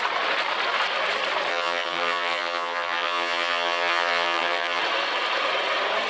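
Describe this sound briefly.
Sand rail dune buggy's engine running steadily as it drives over sand dunes, mixed with a steady rush of wind noise.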